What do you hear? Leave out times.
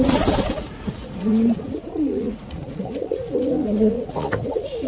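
Domestic pigeons cooing over and over, low rolling coos following one another with hardly a break.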